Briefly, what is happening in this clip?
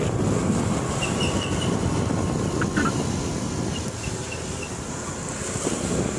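Steady wind rush over the microphone and road noise from riding on an open two-wheeler, a motorbike or scooter.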